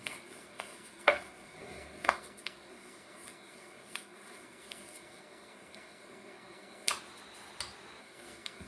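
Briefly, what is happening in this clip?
Wooden rolling pin working luchi dough on a wooden board, giving scattered clicks and a few sharper knocks of pin against board.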